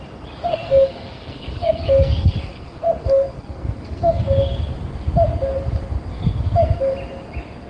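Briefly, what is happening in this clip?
Male common cuckoo singing its two-note cu-ckoo.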